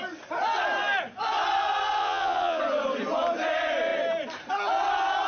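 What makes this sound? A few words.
chanting crowd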